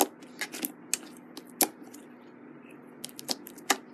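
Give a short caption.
Fingers kneading and pressing clear holographic glitter slime, making irregular sharp clicks and pops as air trapped in the slime is squeezed out.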